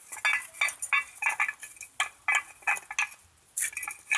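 A dozen or so light metallic clinks at an irregular pace, a few a second: a rear disc brake caliper and its hardware knocking against the steel mounting bracket and rotor as they are handled and fitted by hand.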